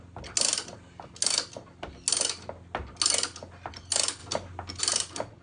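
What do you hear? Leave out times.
Spare-tyre winch under the rear of a 2020 Mercedes Sprinter van being cranked with the tyre tool.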